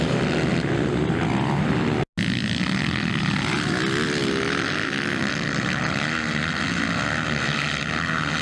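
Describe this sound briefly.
Several 230 cc motocross bikes racing together, their engines revving up and down hard through the corners and over the jumps.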